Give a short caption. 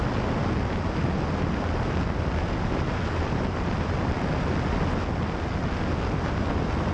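Single-engine light airplane in flight: the piston engine and propeller give a steady drone under a heavy rush of wind over the microphone of a camera mounted outside on the wing.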